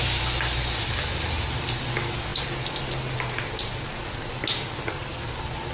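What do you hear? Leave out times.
Battered oncom pieces deep-frying in hot oil in a wok.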